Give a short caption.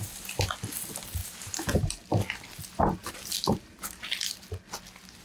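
Rubber-gloved hands tossing and mixing seasoned green onions in a plastic basin: irregular wet squishing and rustling of the stalks, with a few louder thumps.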